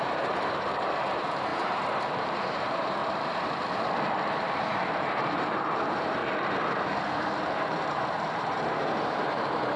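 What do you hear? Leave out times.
Boeing 737-800 airliner with CFM56-7B engines passing low overhead on approach, gear down.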